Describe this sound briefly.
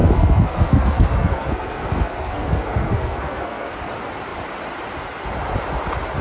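Wind on the microphone and the rustle of clothing and grass.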